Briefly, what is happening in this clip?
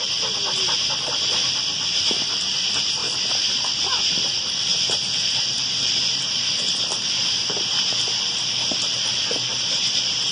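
Night insects calling in a steady, high, finely pulsing chorus.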